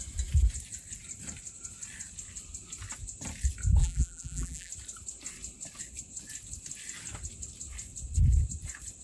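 Hand mixing a wet scone dough in a stainless steel bowl, with soft squelching and a few dull thumps, the loudest near the end.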